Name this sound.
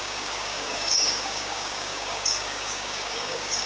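bird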